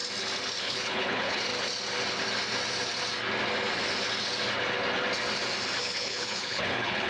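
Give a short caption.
Small roughing gouge cutting a spinning cherry-and-maple spindle blank on a wood lathe: a steady rough shaving hiss over the hum of the running lathe.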